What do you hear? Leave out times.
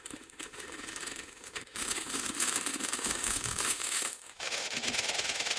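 Foil bag of Ottogi Ppushu Ppushu dry noodle snack being handled. It opens with a quick run of knocks as the noodles are crushed inside the bag. Crinkling and tearing of the foil packaging follow.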